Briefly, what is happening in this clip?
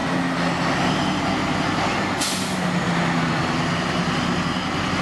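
Heavy diesel engines of a Caterpillar 992G wheel loader and a Caterpillar 777C haul truck running under load as they manoeuvre, the engine pitch shifting, with a high whine that rises and falls.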